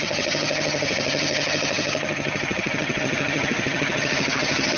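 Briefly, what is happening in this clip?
Circular saw bench running steadily with a low hum while ripping waru (sea hibiscus) wood planks.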